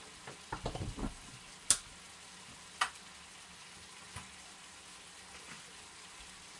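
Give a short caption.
Kitchen noises.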